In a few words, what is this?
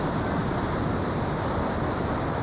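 surf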